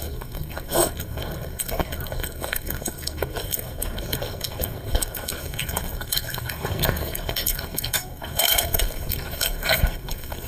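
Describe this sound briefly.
Chewing and crunching from two people eating crisp fried Mughlai paratha and breaded chicken chop, with a few sharp crunchy bites or clicks scattered through.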